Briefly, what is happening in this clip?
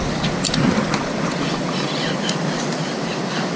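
Casting and reeling in with a spinning rod and a Shimano Stradic CI4+ spinning reel.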